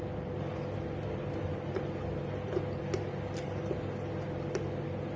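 Steady hum of a running motor with a faint constant tone, and a few small clicks of eating by hand over it.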